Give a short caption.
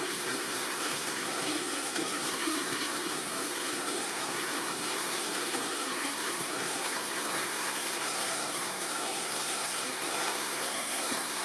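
Steady rush of running water in the polar bear's pool, holding unchanged throughout.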